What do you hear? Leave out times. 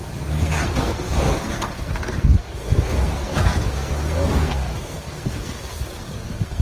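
Nissan Navara pickup's engine running at low revs as it crawls over an off-road axle-twister course, with a few louder surges along the way.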